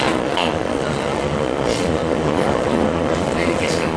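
VR Dm7 diesel railcar running along the track, a steady rumble of engine and wheels on rails, with two sharp clacks in the first second.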